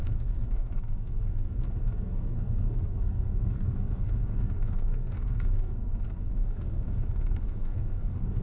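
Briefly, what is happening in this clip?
Steady low road and tyre rumble heard inside the cabin of a moving Tesla, an electric car with no engine note.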